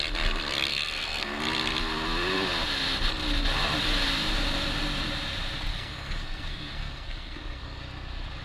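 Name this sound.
dirt bike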